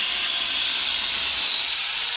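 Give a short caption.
A 4-inch angle grinder fitted with a chainsaw bar and chain, running at full speed and sawing into a young tree trunk.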